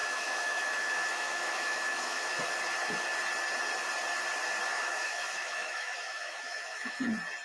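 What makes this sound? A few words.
heat gun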